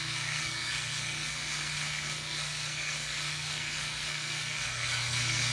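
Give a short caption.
US Roaster Corp 3-kilo drum coffee roaster running about three minutes into a roast.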